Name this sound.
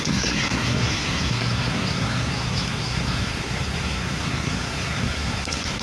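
splash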